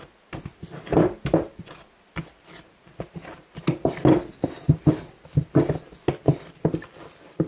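A fist punching down risen bread dough in a stainless steel bowl: a run of soft, irregular thuds and squishes, the loudest about one and four seconds in.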